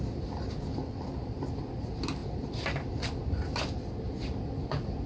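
Hand screwdriver working small bolts on a car stereo unit's mounting hardware: faint scraping and handling, with several sharp metal clicks between about two and five seconds in.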